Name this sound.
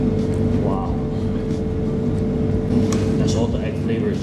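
hum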